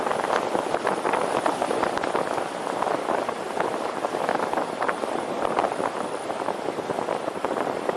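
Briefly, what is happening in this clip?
Steady rush of wind and road noise while riding a bicycle at speed, with many small crackles and buffets throughout.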